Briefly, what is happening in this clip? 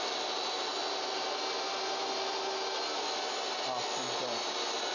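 DeWalt DWE7491RS 10-inch 15-amp jobsite table saw, fitted with a Diablo 50-tooth combination blade, running at full speed with a steady high whine. It rips a half-inch cedar board without bogging down.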